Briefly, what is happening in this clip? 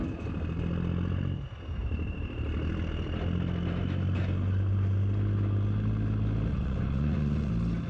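Semi truck engine pulling away and accelerating with a loaded trailer, a steady drone with a high whine that rises with engine speed.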